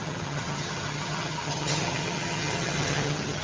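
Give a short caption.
Low engine rumble of street traffic, including a jeepney passing close by.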